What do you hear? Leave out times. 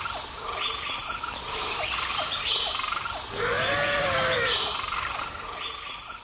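A nature chorus of insects and frogs.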